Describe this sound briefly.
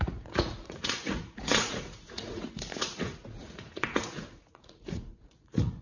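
A large mass of glossy slime being squeezed, kneaded and poked with fingers, giving irregular wet squishes and sharp pops.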